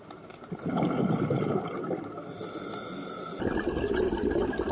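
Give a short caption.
Scuba diver breathing through a regulator underwater: the bubbling rush of each exhale alternates with the regulator's hiss on each inhale, about three breaths.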